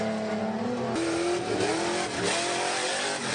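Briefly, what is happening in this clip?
Off-road race trucks' engines revving hard through a dirt turn, their pitch swinging up and down over and over.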